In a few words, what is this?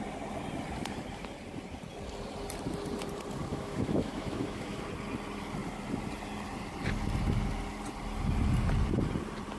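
wind noise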